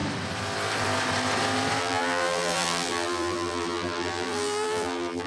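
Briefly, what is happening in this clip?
V8 engine of a drag-racing Holden Commodore running hard, its pitch rising and dropping again and again through the pass.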